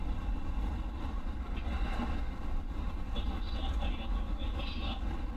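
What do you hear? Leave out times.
Electric commuter train running along the track, heard from inside the driver's cab: a steady, loud low rumble of wheels on rail.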